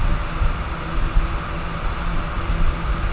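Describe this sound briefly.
Steady background noise with no speech: a low, unevenly fluctuating rumble with a hiss above it and a faint steady hum.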